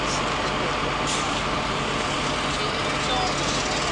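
Mobile crane's engine running steadily.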